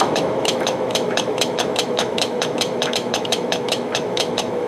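Icom IC-7300 transceiver clicking rapidly and evenly, about five clicks a second, as it keys up and steps through its SWR-graph sweep of the band, transmitting briefly at each frequency step; a steady faint tone sounds underneath, and the clicking stops shortly before the end.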